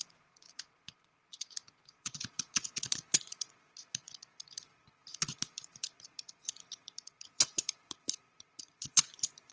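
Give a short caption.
Typing on a computer keyboard.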